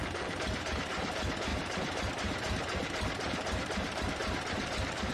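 Sawmill bandsaw machine running steadily: a loud, even machine noise with a fast low pulsing underneath.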